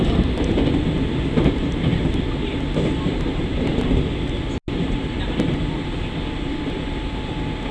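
Steady low rumble of a moving passenger vehicle, heard from inside the cabin. The sound cuts out completely for an instant about four and a half seconds in.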